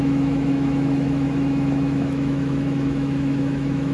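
Steady machine hum with a low, even drone from a powered-up Mori Seiki ZT 1000Y CNC lathe.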